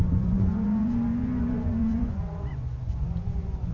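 Distant rally car's engine, a steady drone that climbs slowly in pitch, drops lower a little past halfway, then picks up again.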